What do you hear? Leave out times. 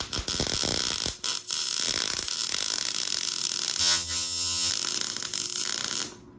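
MIG welding arc crackling as a motor mount is welded onto a steel motorcycle frame, with two short breaks in the arc.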